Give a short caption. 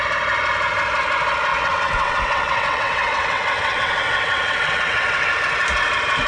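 HO-scale model diesel locomotive running around a curve.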